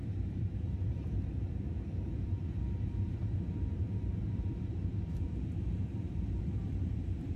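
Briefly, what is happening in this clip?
Steady cabin noise of a jet airliner in flight, heard from a window seat: a deep, even rumble of engines and rushing air.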